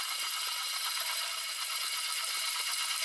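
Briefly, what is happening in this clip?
Metal model four-cylinder engine kit running on its small electric motor, its belts, pulleys and valve train giving a steady, fast mechanical whir and clatter.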